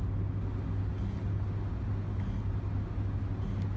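M3D Micro 3D printer's stepper motors running during a 4-axis skip test: a steady low hum with a faint tick roughly once a second.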